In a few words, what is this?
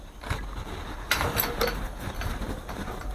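PVC pipe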